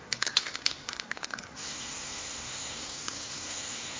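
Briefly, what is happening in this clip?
Aerosol spray paint can (Anchor black spray paint).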